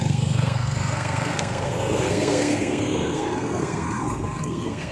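Road traffic driving close past: a motorcycle, then a van, their engines and tyres rising and falling as they go by.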